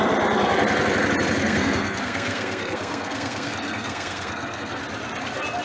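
Auto-rickshaw's small engine running with a rapid pulsing beat, growing fainter.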